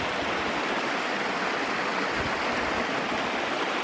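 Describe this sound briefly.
Small creek running fast over its shallow bed between snow banks, its water splashing and foaming in a steady rush.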